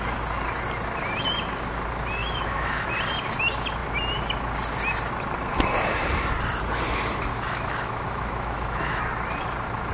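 Outdoor ambience of many short chirping bird calls, thickest in the first half, over a steady low rumble, with a single sharp knock about five and a half seconds in.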